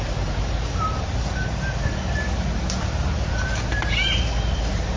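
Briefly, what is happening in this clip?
Birds calling: short whistled notes repeating.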